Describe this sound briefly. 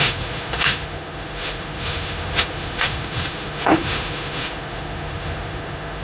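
A machete cutting through weeds and brush.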